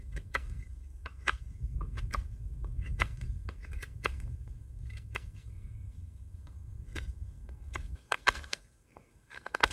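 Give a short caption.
Knife cutting wood.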